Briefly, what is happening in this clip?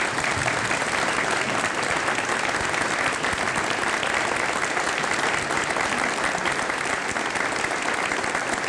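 A large audience applauding steadily, many hands clapping at once: a standing ovation at the close of a speech.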